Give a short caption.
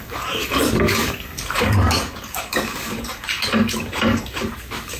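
Two people slurping and chewing ramen noodles with soft tofu and fish cake: irregular wet mouth sounds coming one after another.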